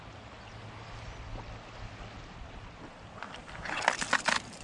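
Steady hiss of wind and water, with a short run of rustles and clicks from about three and a half to four and a half seconds in.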